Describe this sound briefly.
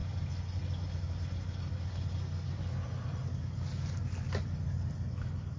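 A steady low hum.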